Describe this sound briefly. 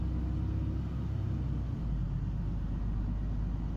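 City bus driving, heard from inside the passenger cabin: a steady rumble of engine and road noise.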